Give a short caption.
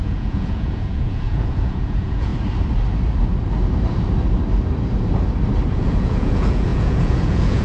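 Freight train crossing a steel railroad bridge.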